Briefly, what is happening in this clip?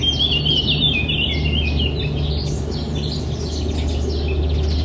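Songbirds singing and chirping, several at once in a dense overlapping chorus of quick high trills and chirps, over a steady low hum.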